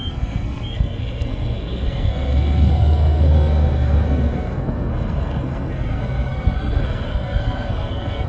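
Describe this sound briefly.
Toy-scale RC Volvo EC160E excavator driving on its tracks over asphalt, its electric motors whining up and down as it moves.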